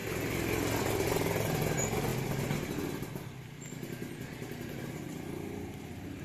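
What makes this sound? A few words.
motorcycle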